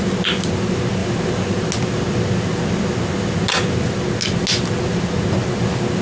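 Scattered sharp little plastic clicks from a glitter glue tube being opened and handled, the loudest a cluster of three between about three and a half and four and a half seconds in, over a faint steady hum.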